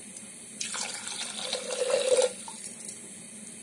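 Water poured from a glass into an aluminium pressure cooker onto rice roasted in ghee, a splashing pour of about a second and a half that starts about a second in and rises in pitch as it ends.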